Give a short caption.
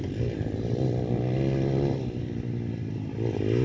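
Pit bike's small engine running as the bike rides toward the listener, growing louder.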